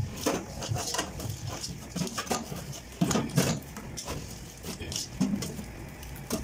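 Hands squeezing and kneading wet grated coconut in a metal bowl, a run of irregular short strokes as the coconut milk is pressed out.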